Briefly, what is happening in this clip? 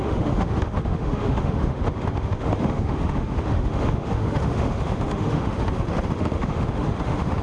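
Hot rod engine with twin carburetors making a drag strip pass.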